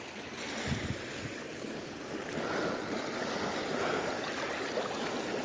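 Shallow, fast-flowing river rushing steadily over a stony bed, with a brief low thump about half a second in.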